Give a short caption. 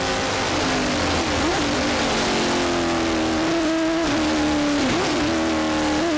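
Rover Vitesse sports sedan race car's engine at racing pace, heard from inside the cockpit, its pitch climbing and dropping again and again as the car accelerates and slows through the corners of a lap.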